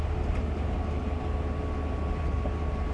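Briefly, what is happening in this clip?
Steady engine and road noise inside a moving car's cabin, a deep rumble with a thin steady hum over it.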